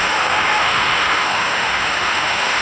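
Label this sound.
train horn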